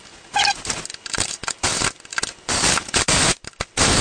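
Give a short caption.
Handling noise.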